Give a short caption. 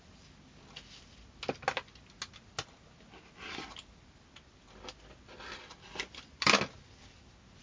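Handling sounds at a leather workbench: scattered clicks and taps with short rustles as small pieces of leather and a hand tool are picked up and set down.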